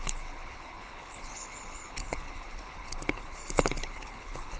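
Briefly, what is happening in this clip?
Small songbirds calling on and around an osprey nest with thin, high chirps, over wind rumbling on the microphone.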